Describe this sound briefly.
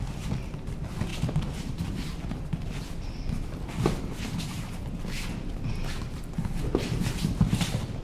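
Bare feet stepping and shuffling on foam training mats, with irregular thuds of boxing gloves landing on bodies during sparring drills.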